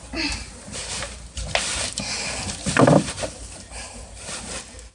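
Bedding rustling and close handling noise from a phone as someone shifts around on a bed, with a louder bump about three seconds in.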